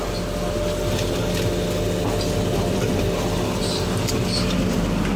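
A steady low mechanical hum, with a few light clicks and a sharp click near the end.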